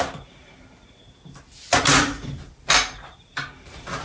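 A few sharp plastic knocks and clicks as an on-toilet bidet attachment and the toilet seat are shifted and repositioned by hand, the loudest about two seconds in.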